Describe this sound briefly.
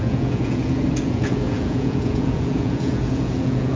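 Steady low hum from refrigerated display cases.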